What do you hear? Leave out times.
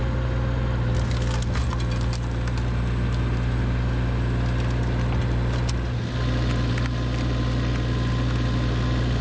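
Compact machine's diesel engine running at full throttle, driving a hydraulic wood splitter, with occasional cracks of splitting wood.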